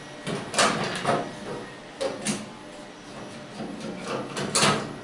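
Screwdriver working the retaining screws of a CPU heat sink on a desktop motherboard: scattered small metal clicks and scrapes, the clearest about a second in and near the end.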